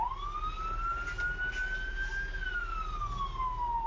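Fire engine siren wailing, heard from inside the cab: one slow sweep that rises in pitch for about two and a half seconds and then slides back down. A low engine rumble runs underneath.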